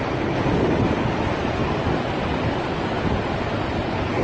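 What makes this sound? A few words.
wind noise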